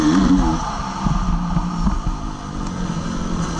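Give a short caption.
2014 Honda CRF 250 motocross bike's single-cylinder four-stroke engine revving hard under racing.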